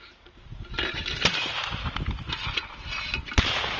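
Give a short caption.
Scattered sharp bangs and cracks from a mock WW2 battle: blank gunfire and pyrotechnic charges.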